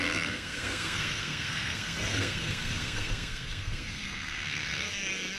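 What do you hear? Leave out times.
Kawasaki KX450F's single-cylinder four-stroke engine revving up and down as the throttle is worked around a sandy motocross track, with brief drops where the throttle is shut, heard from a camera mounted on the bike along with wind on the microphone.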